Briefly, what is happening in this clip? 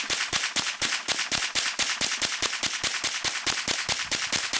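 Smith & Wesson M&P15-22 semi-automatic .22 LR rifle firing: one shot.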